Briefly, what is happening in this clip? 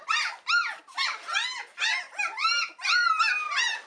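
A litter of three-week-old White Swiss Shepherd puppies whining and squealing together, many short high-pitched cries overlapping.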